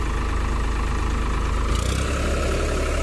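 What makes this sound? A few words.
tractor engine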